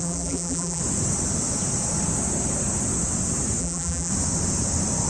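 A steady chorus of summer insects: one continuous high-pitched buzzing hiss with no breaks, over a faint low rumble.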